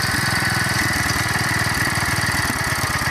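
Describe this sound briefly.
ACME AL300 single-cylinder air-cooled kerosene stationary engine running, with a fast, regular firing beat.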